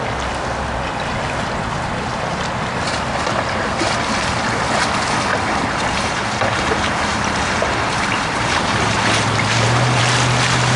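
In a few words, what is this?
canoe paddling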